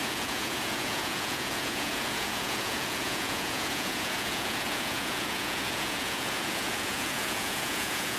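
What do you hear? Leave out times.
Waterfall pouring over rock ledges: a steady, loud rush of falling water.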